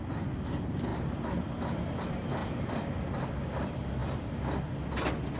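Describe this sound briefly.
Heavy diesel truck engine idling steadily, with faint, evenly spaced ticks and a couple of sharp clicks.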